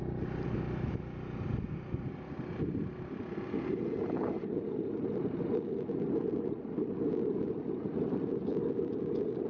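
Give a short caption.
Riding along a road.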